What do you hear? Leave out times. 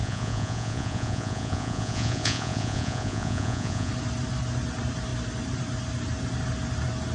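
Cadence Erus Turbo desk fan running with swapped-in propeller blades.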